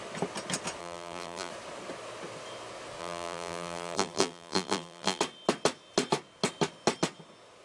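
Orange dead blow hammer tapping a lawn tractor mower-deck pulley to knock it loose from its spindle shaft. A rapid run of about a dozen light taps, starting about halfway through and lasting about three seconds, with a faint metallic ring.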